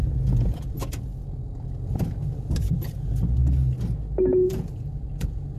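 Steady low rumble of a car cabin on the move, with scattered light clicks and rattles and one brief short tone about four and a half seconds in.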